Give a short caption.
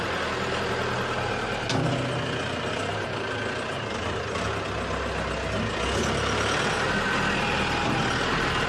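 Self-loading concrete pan mixer's diesel engine running and working the hydraulics for the loading hopper.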